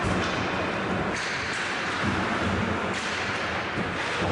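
Hockey game play in a rink: a steady noisy wash with several sharp knocks and thuds of sticks, puck and boards.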